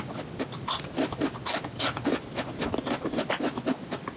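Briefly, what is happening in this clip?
Close-up wet chewing and lip-smacking of oily mutton curry and rice eaten by hand, with many sharp mouth clicks.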